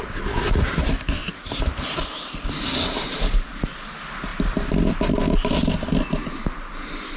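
Handling noise from the camera being turned and repositioned by hand: irregular scrapes, clicks and knocks with rustling of clothing, a brief scratchy brushing about three seconds in, and a flurry of knocks around five to six seconds in.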